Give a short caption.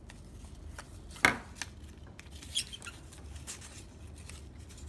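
Construction-paper strips being handled, pressed together and glued with a glue stick: soft rustling with scattered light clicks and taps.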